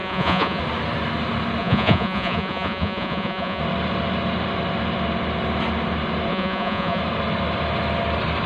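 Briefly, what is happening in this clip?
Hyundai wheeled excavator's diesel engine running steadily as the machine digs, with a few short knocks from the bucket working the soil.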